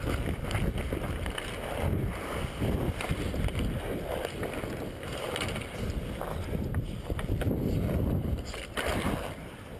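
Ice skate blades carving and scraping on rink ice, with wind rushing over the helmet-mounted camera's microphone as the wearer skates. Several sharp clacks cut through the rush.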